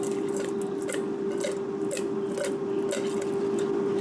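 Oiled raw shrimp sliding and slapping around a stainless steel mixing bowl as the bowl is swirled and shaken to coat them, about two soft scrapes a second. A steady hum runs underneath.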